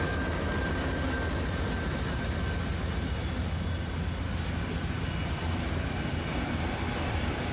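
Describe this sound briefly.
Freight train rolling past close by: a steady low rumble of steel wheels on rail, with clickety-clack of trucks over rail joints.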